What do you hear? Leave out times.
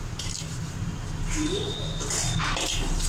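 A metal spoon stirring corn flour and spices in a stainless steel bowl: scraping and light clinks of spoon against steel.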